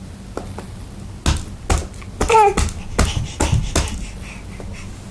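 Baby's hands slapping and patting a hardcover board book on a rug: about seven sharp slaps over two and a half seconds, starting about one and a half seconds in.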